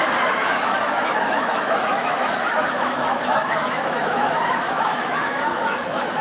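Canned audience laughter: a steady wash of many people laughing together.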